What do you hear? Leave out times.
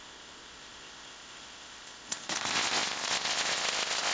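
Ground fountain firework crackling.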